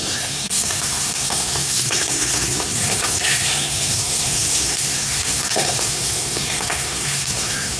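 Whole lamb spleens sizzling on a hot tawa, with a metal spatula scraping and tapping the pan now and then as they are pressed and turned. They are being seared whole to firm them up so they are easier to cut.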